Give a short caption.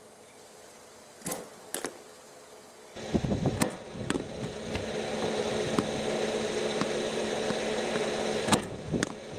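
Softballs bunted off a bat.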